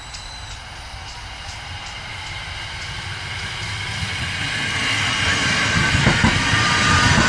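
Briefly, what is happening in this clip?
JR West 521 series electric train passing close by, growing louder as it nears.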